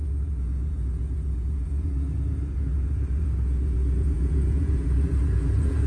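Cadillac CTS-V's supercharged V8 running at low revs with a deep, steady rumble as the car rolls slowly forward, growing louder near the end as it comes closer.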